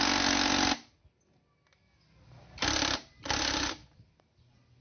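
DeWalt 20V XR cordless impact wrench hammering on a nut at the end of a manual gearbox shaft: one burst that stops about a second in, then two short bursts close together near the three-second mark.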